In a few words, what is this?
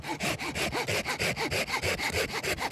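hand saw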